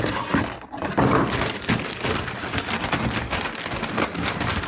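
Plastic wrapping and cardboard packaging being handled: a dense, continuous run of small crinkles and crackles.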